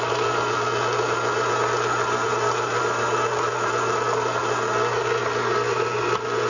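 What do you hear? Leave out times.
KitchenAid Heavy Duty stand mixer running steadily, its motor whirring as the flat beater turns through stiff gingerbread dough.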